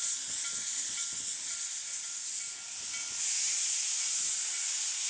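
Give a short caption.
Nickel Plate Road 765, a 2-8-4 Berkshire steam locomotive, hissing steam from its open cylinder cocks as it moves slowly along the track.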